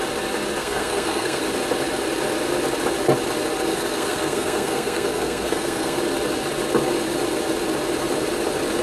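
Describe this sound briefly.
Stainless whistling kettle heating water over a gel-fuel camping stove: a steady low rushing of the water working up towards the boil, not yet whistling. A few sharp ticks break through it.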